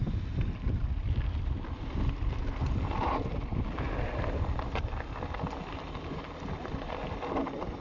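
Mountain bike rolling down a gravel track: wind buffets the microphone over the rumble and rattle of tyres on gravel, with a sharp click about five seconds in. The noise eases a little near the end as the bike slows.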